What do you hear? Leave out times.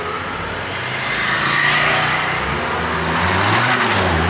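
2008 Dodge Viper SRT-10 ACR's 8.4-litre V10 pulling away under modest acceleration.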